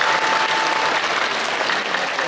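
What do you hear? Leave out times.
Audience applauding.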